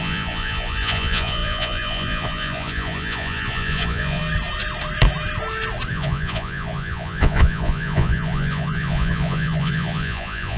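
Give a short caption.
Pierce fire engine's siren sounding while the truck drives to a call, heard from inside the crew cab.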